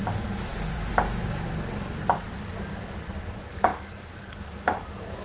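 Wooden spatula stirring whole apricots in syrup in a non-stick pan, knocking against the pan about six times at uneven intervals over a low steady hum.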